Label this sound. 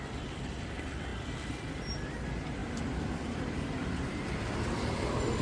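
traffic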